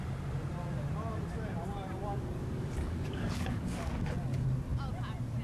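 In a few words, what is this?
car engine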